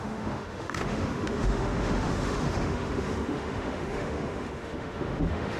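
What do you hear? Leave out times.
Wind buffeting the microphone over surf breaking on the shore: a steady rushing noise that swells in gusts.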